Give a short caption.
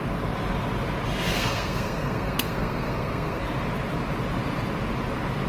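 Steady low rumble and hiss of background noise.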